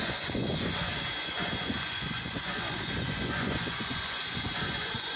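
Steam locomotive's escaping steam: a steady hiss over a low, uneven rumble.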